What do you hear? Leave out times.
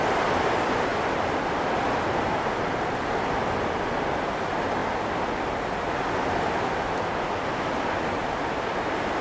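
A flooded gully: a loud, steady rushing roar of water, rumbling like thunder.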